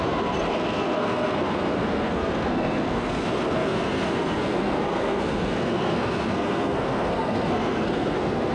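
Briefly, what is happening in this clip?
New York City Subway 7 train of R188 cars running along an underground station platform: a loud, steady rumble of wheels and running gear.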